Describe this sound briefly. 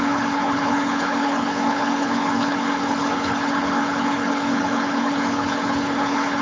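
Steady machine hum at a fixed pitch, with a faint, fast, regular ticking in it.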